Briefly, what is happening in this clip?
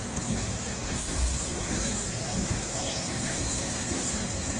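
Autorack freight cars rolling past close by: a steady, loud rumble of steel wheels on rail that keeps up without a break.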